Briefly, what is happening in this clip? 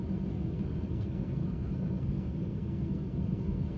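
Steady low rumble of an airliner cabin while the aircraft rolls slowly after landing, its engines at idle.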